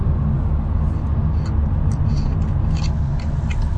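Steady low rumble of a car's road and engine noise heard from inside the cabin, with a few faint ticks and clicks over it.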